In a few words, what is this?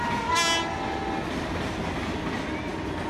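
train horn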